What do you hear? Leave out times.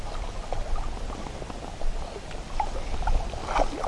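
Water splashing in irregular bursts as a hooked trout thrashes at the surface close to the bank and is drawn into a landing net, over a steady low wind rumble on the microphone.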